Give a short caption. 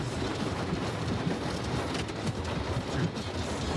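Heavy rain falling on a moving car's roof and windshield, heard from inside the cabin as a steady dense hiss, mixed with the car's road noise on the flooded street.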